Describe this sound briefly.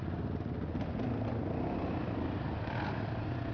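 Single-cylinder four-stroke off-road engine riding a trail, its pitch rising and falling as the throttle is worked, with wind and rushing noise on the helmet-mounted microphone.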